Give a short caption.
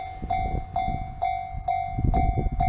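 Electric commuter train approaching along the tracks and passing close by.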